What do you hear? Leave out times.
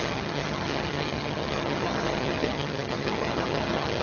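Long freight train of double-stack container well cars rolling steadily past at close range, wheels clattering over the rails with a few high wheel squeals.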